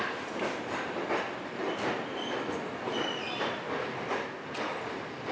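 Electric multiple-unit (MEMU) train running along a station platform, heard from on board: steady rolling noise with rhythmic wheel clacks over rail joints, about three every two seconds.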